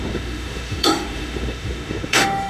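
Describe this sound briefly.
A stirring utensil knocking against a stainless steel frying pan while vegetables are stirred in it: four clinks, each with a short metallic ring.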